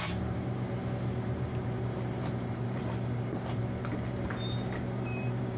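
Daewoo microwave oven running with a steady low hum while the Dermoplast aerosol can inside burns; a loud rushing hiss of the burning spray cuts off abruptly a fraction of a second in, leaving the hum with scattered faint ticks and crackles.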